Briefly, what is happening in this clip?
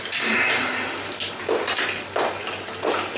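People chewing banana fast.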